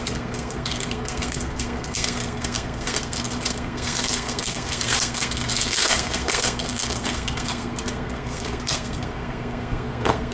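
Foil wrapper of an Optic basketball card pack crinkling and tearing open in the hands, with quick irregular clicks and rustles. The loudest crackle comes about six seconds in, over a faint steady hum.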